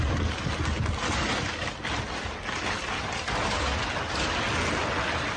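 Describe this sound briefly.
Clear plastic wrapping rustling and crinkling in irregular bursts as it is pulled off a vacuum-compressed bed-in-a-box mattress, over a low steady rumble.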